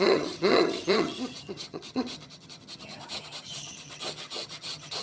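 Short, rhythmic, muffled vocal sounds, about two to three a second, that stop about one and a half seconds in. They give way to soft rubbing with faint creaks, as of a hand moving over leather.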